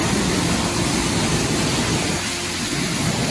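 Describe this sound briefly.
Mountain stream running high after heavy rain, rushing and splashing over rocks at a cave mouth.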